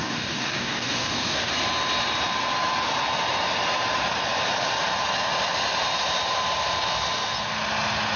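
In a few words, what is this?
tractor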